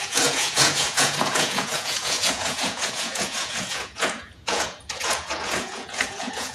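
Fast, repeated scraping and rubbing of a stick worked over freshly poured cement mix in a styrofoam brick mold, with short breaks about three and a half and four and a half seconds in.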